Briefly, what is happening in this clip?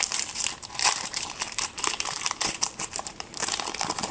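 Foil wrapper of a Panini Adrenalyn XL booster pack crinkling and tearing as it is ripped open by hand.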